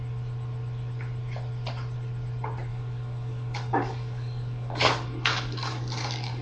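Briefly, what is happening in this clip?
Irregular handling noises.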